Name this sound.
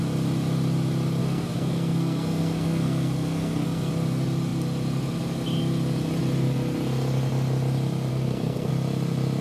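motorcycle engine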